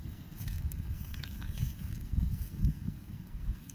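Wind buffeting the microphone as a low, uneven rumble, with small splashes and drips of water as hands rinse soil from young cereal plants' roots in a bucket.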